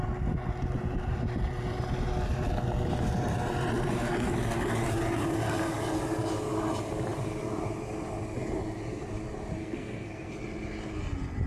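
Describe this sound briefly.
1996 Yamaha Wave Venture 1100's three-cylinder two-stroke engine at full throttle as the watercraft passes at top speed.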